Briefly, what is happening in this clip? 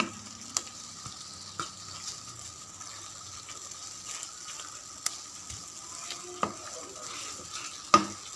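Onion-tomato masala sizzling in a pan.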